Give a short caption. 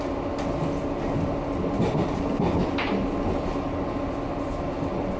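Berlin U-Bahn type H train running, heard from inside the carriage: a steady rumble with a constant hum.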